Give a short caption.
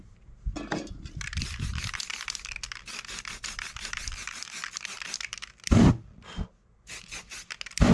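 Aerosol spray paint can hissing in long bursts.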